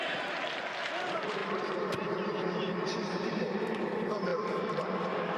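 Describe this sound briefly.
Live pitch-side sound of a football match: voices shouting and calling across the pitch over a steady crowd murmur, with occasional thuds of the ball being kicked.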